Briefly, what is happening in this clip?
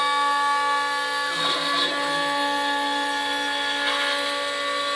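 CNC router spindle running steadily, a 1/4-inch bit cutting a roughing pass in walnut.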